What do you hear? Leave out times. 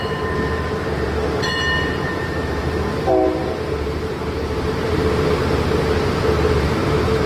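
Diesel passenger train idling at a station platform with a steady hum.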